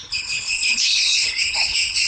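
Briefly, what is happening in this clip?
Small birds chirping, short high calls coming in quick clusters, some sweeping up and down in pitch.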